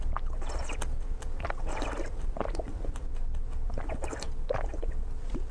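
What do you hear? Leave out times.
Close-miked slurping and sucking of a drink with small pearls through the spout of a bird-shaped glass cup, with many short wet clicks and swallows. A steady low rumble runs underneath.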